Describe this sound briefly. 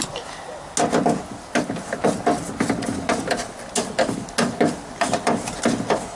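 Hand work on a pickup's stripped door: irregular sharp clicks and knocks of a hand tool against the steel inner door panel, with the plastic vapour barrier crinkling as it is pulled back.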